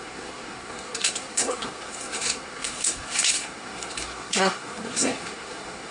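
Irregular sharp clicks and knocks of a plastic pipe, tape measure and hand tools being handled and set in a bench vise. The loudest comes about three seconds in.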